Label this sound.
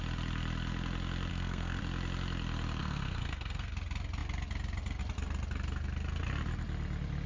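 car engine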